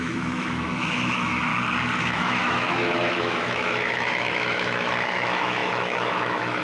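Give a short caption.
Twin-engine propeller aeroplane taking off.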